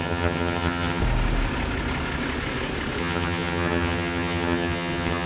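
A motor vehicle's engine idling: a steady low rumble.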